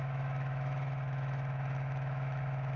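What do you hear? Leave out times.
A front-loader tractor's engine running at a steady, unchanging speed as the tractor drives along, heard close up from the hood.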